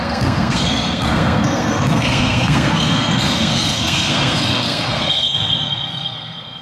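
Basketball game in a sports hall: a ball bouncing on a hardwood court and sneakers squeaking in short high chirps as players run. Near the end a high steady tone sounds for over a second.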